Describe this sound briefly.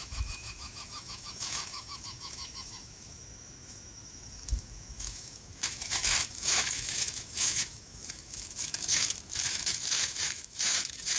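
Lesser coucal nest: a steady, fast buzzing trill from the downy chick begging as it is fed runs for the first two-thirds.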